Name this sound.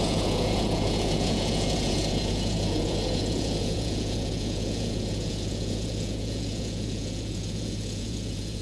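tractor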